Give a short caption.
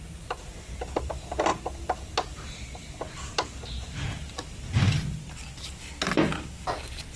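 Scattered small clicks, taps and scrapes of a screwdriver and fingers on the hard plastic parts of a 2020 Hyundai Elantra headlight housing as the repaired high-beam actuator is fitted back into place.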